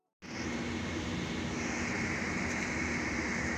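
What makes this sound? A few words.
ship machinery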